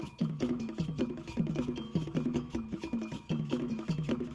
Stadium St, Ho, Ghana - The big annual Framers Festival 2004 - feat. Kekele Dance Group
the grand finale of the farmers festival with drinks and snacks for everyone and a performance of the wonderfull Kekele Dance Group